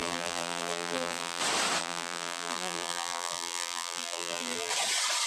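A man's voice speaking in a recorded sermon, over a loud, steady hiss.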